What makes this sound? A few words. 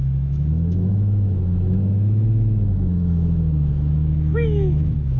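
car engine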